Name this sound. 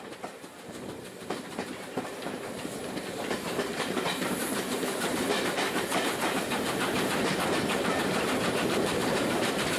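steam train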